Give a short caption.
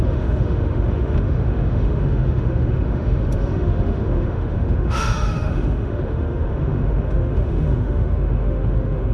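Steady low road and engine rumble heard inside the cabin of a moving car.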